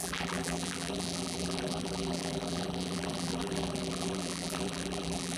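Lego Mindstorms NXT 2.0 plotter's servo motors and plastic gears running steadily as its roller feeds in a sheet of paper, with a few light clicks.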